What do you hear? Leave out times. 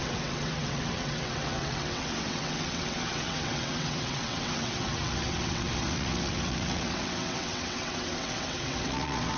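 OKK HM-100S horizontal machining center cutting a large casting: the CAT 50 spindle and cutter running through the metal with a loud, steady noise.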